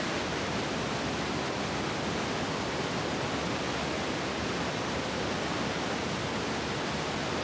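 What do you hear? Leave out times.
Steady, even hiss with no other sound: noise on the soundtrack of a silent old home-movie film transfer.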